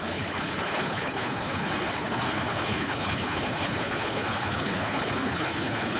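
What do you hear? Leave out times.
Train passing through the station without stopping.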